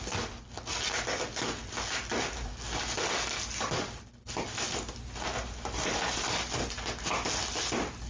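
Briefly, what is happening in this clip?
Plastic bubble wrap crinkling and popping as a border collie bites and tugs at it, a near-continuous run of sharp pops and crackles with only brief pauses.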